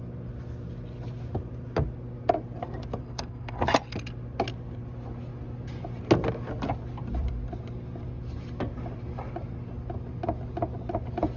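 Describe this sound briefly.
Ratchet and socket turning the high-pressure fuel pump's 10 mm mounting bolts: irregular metallic clicks and clanks.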